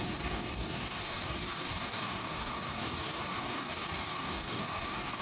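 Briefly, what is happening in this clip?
A CNC curve-cutting saw running steadily, its narrow blade sawing a curve through a stack of thick wood blocks, with a constant high hiss.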